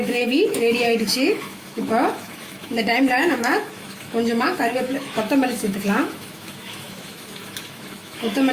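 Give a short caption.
A person talking in bursts in Tamil over a pan of gravy sizzling faintly on the stove.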